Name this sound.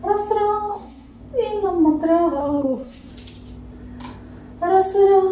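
woman singing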